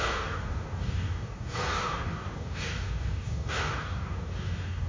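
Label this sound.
breathing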